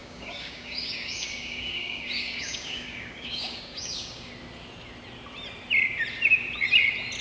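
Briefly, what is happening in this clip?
Birds chirping and calling in repeated bursts of quick, high chirps, with a faint steady hum underneath.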